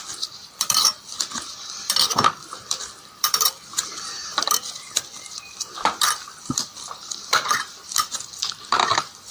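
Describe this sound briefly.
Steel casing of an AA alkaline battery being peeled off with pliers: irregular sharp metallic clicks and clinks as the thin can bends and tears, some louder than others.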